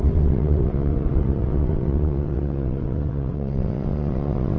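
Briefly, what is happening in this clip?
Ducati Scrambler Nightshift's 803 cc air-cooled L-twin running through a Zard Zuma Euro5 slip-on exhaust while riding. It pulls hard.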